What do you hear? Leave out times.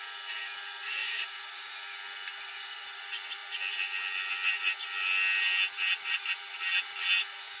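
Wood lathe running with a steady hum while a hand-held turning tool cuts a celery wood pen blank.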